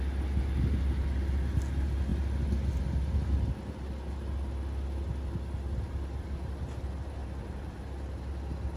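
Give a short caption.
Porsche Boxster's flat-six engine idling with a steady low rumble, heard from outside the car.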